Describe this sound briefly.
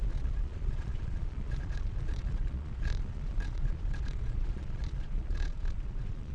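A car driving through rain on wet cobbled streets, heard from inside the cabin: a steady low rumble of tyres and engine.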